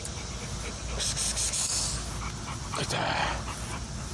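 Bully-breed dog panting, tired from a long tug-toy workout, with one louder, heavier breath about three seconds in.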